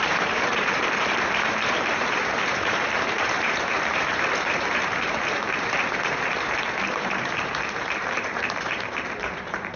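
Audience applauding, a dense, steady clapping that tapers off near the end.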